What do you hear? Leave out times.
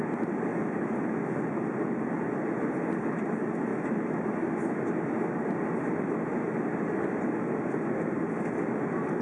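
Steady cabin noise of an Airbus A330 in flight, heard from a window seat over the wing: an even drone from the turbofan engines and rushing air, with no change in level.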